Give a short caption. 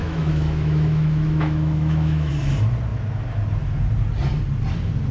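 A motor engine running steadily with a low drone.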